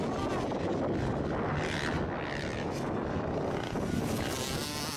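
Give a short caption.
Motocross dirt bike engines revving up and falling off as the bikes ride the track, over heavy wind noise on the microphone.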